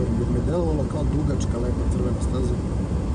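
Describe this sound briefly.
Car cabin noise while driving: a steady low rumble of tyres and engine on asphalt, heard from inside the car.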